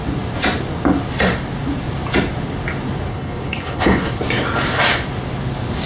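Metal putty knife scraping and tapping as it spreads spackling paste: about six short strokes, the loudest about one and four and a half seconds in.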